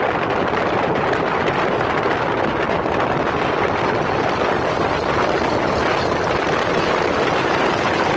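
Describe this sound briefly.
Steady rushing ride noise from an open trailer towed along a gravel road behind a diesel pickup truck: tyres on gravel and the truck running blend into one even sound with no clear engine note.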